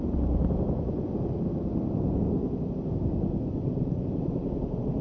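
Thunder rolling in a long, low, loud rumble that holds steady for several seconds.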